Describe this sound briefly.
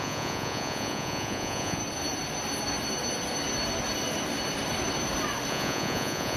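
Sliding dragon mini roller coaster train running along its steel track.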